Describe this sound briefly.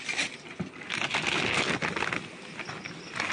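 Footsteps crunching through dry leaf litter, in a run of irregular crackling steps.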